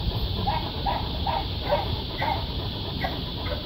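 A Great Dane panting with its mouth open, in quick even breaths a little over two a second.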